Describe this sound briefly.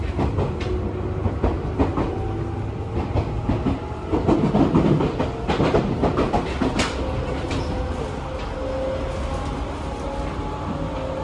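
In-cabin running sound of a Seibu New 101 series electric train: the traction motors whine in several tones that climb in pitch as the train accelerates, over a steady low rumble, with the wheels clicking over rail joints.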